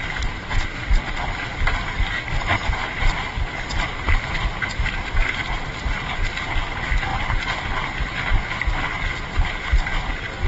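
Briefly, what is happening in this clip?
Footsteps of several people walking on a dry, gravelly mountain trail, with the body-worn camera thumping and rubbing at each step and wind on the microphone.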